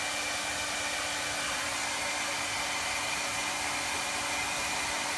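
Handheld hair dryer running on high: a steady rush of air with a constant high whine and a low hum, used as a heat gun to shrink heat-shrink tubing over crimped battery cable connectors.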